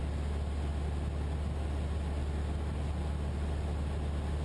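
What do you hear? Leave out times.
Cabin drone of a single-engine light aircraft's engine and propeller in steady flight: a deep constant hum with a hiss above it, the hiss changing a little in tone a few times.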